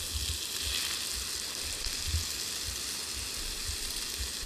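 Tiger trout and hash browns frying in butter in a pan, a steady sizzle with a small pop about two seconds in, as the hash browns start to crisp.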